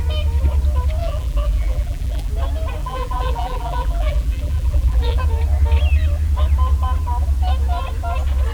Dumfries, UK - whooper swan and jackdaw soundscape ...
whooper swan and jackdaw soundscape ... dummy head with binaural in ear luhd mics to olympus ls 14 ... bird calls from ... shoveler ... wigeon .. snipe ... lapwing ... canada teal ... blackbird ... crow ... rook ... wren ... blue tit ... great tit ... huge jackdaw flock circling from 39 mins on ... time edited unattended extended recording ...